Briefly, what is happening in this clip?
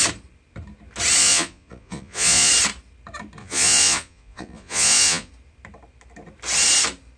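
Cordless drill spinning a wire-bristle primer pocket brush in short bursts, one per case, cleaning the primer pockets of .223/5.56 brass.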